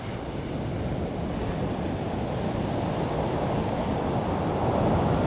河溝尾, 太麻里鄉 Taitung County - the waves
At the beach, Sound of the waves
Zoom H2n MS+XY